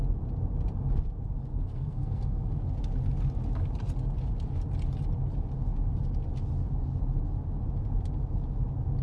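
Pickup truck driving, heard from inside the cab: a steady low rumble of engine and road noise.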